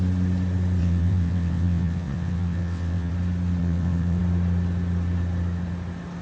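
A steady low mechanical hum that drops away near the end.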